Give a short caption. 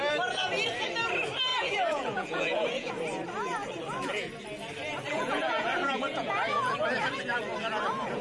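Indistinct chatter of a crowd, many people talking at once.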